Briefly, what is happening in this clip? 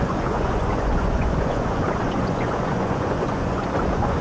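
Shower head spraying water onto tiled walls and the floor of a bathtub: a steady, unbroken rush of falling water, mostly low in pitch.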